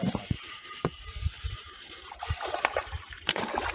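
Water splashing as a hooked rainbow trout thrashes at the surface while it is reeled in to the shore, with scattered sharp clicks and splashes.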